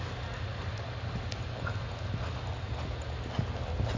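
A horse's hoofbeats as it lopes on soft arena dirt, over a steady low rumble.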